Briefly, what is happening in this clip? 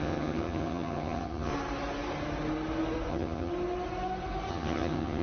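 Ferrari engine heard from inside the cabin under acceleration in a road tunnel.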